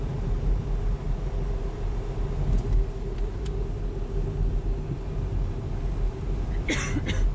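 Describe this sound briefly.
Car interior road noise while driving: a steady low rumble of engine and tyres with a constant hum, heard from inside the cabin.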